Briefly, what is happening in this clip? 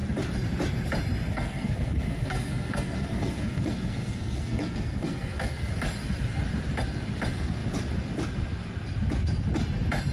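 Passenger coaches rolling away over the track, the wheels clicking over rail joints and switch points with a low rumble.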